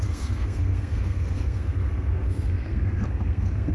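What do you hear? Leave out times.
Steady low rumble of wind buffeting the microphone, rising and falling in strength.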